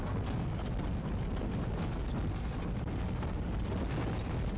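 Vehicle driving over a rough dirt road, heard from inside: a loud, steady rumble with frequent rattles and knocks.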